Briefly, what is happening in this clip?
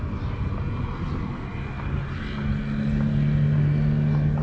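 Road traffic: a steady low rumble of passing vehicles.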